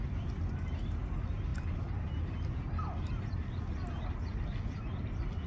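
Steady low rumble of outdoor ambience with a few faint chirps.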